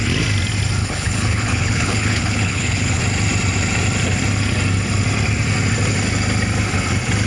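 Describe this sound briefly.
Motorcycle engine running steadily with a low, even rumble.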